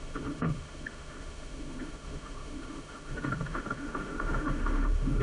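Water lapping and trickling against the hull of a small sailboat under sail, with a patter of small ticks. Two sharp knocks come about half a second in and, louder, near the end.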